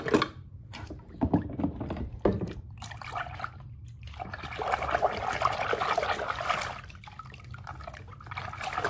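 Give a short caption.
Water splashing and sloshing in a plastic tub as a hand dunks a die-cast toy car and swishes it through the water.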